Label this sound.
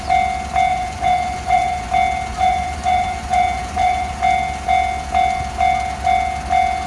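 crossing bell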